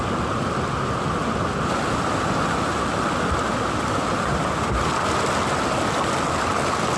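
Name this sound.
stream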